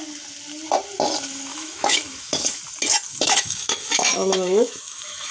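Metal spoon stirring hot oil tempering in a steel pan, clinking and scraping against the metal several times over a light sizzle. The tempering is mustard seeds, curry leaves, dried red chillies and sautéed small onions.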